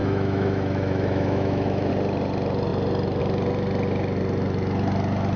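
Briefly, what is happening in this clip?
Kohler XT7 Courage single-cylinder engine on a push mower, pull-started warm.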